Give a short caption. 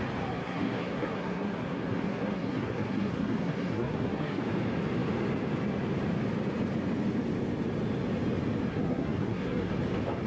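A freight train of tank wagons rolling past close by, with the wheels running and clattering steadily over the rails. The locomotive at its head is a DB Class 185 electric.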